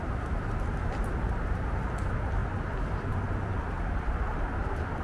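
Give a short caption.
Wind rumbling on the microphone as a steady low noise, with a few faint clicks.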